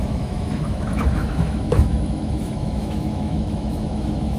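Inside a Kawasaki C151 metro train car: the sliding doors shut at the start, a single clunk follows about two seconds later, and a steady low rumble and hum of the train carries under it all.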